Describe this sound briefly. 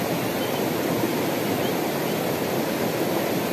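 Shallow mountain river rushing over rocks: a steady, even rush of water.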